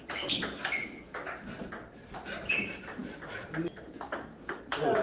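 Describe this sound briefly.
Table tennis balls clicking off bats, table and floor in irregular sharp ticks.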